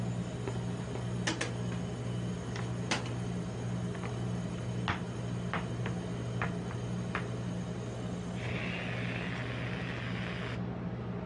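Metal tongs and a spoon tapping and clicking against a paper cup and the steel pan, a few sharp clicks spread over several seconds, then an aerosol can of whipped cream hissing for about two seconds near the end. A steady low hum runs underneath.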